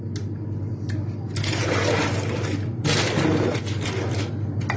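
A metal spoon spreading and pressing minced meat inside a stainless steel cake ring on parchment paper: a few light clicks, and two stretches of scraping and rustling in the middle.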